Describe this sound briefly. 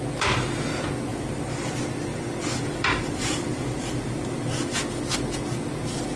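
Kitchen utensils knocking and clinking against cookware.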